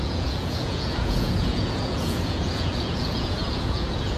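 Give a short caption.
Steady outdoor background noise: an even hiss with a low rumble underneath, holding level throughout.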